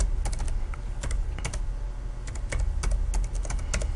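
Typing on a computer keyboard: a faint, irregular run of keystrokes over a low steady hum.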